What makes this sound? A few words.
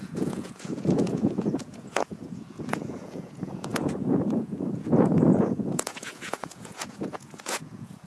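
footsteps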